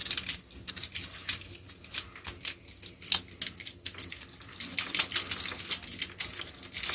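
Rapid, irregular light metallic clicking and scratching as a rake pick is worked in and out of a small padlock's keyway, with the stacked steel handcuffs on the wrists clinking; busier and louder near the end.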